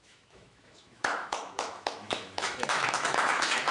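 Audience clapping: a few separate sharp claps begin about a second in, then quickly build into steady applause.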